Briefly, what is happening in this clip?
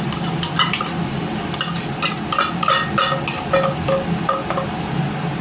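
Metal spoon scraping tuna out of a tin can and stirring it into vegetables in a stainless steel pot.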